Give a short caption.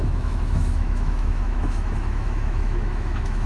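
Steady low engine and road drone of a moving motor vehicle, heard from inside its cabin, with a faint steady hum above it.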